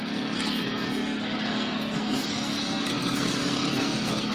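An engine running steadily: a low, even drone with a constant hum.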